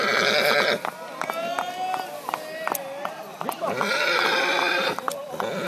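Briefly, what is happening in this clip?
Horse hooves clopping on an asphalt road, with two long, wavering voice-like calls over them.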